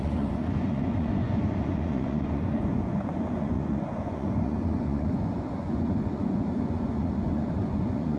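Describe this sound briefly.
Steady low rumble of an idling vehicle engine, even throughout.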